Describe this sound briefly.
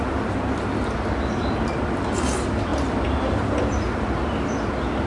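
A person eating rice by hand: fingers mixing rice and curry on a steel plate, and wet chewing, with a handful of small clicks scattered over a steady background hiss.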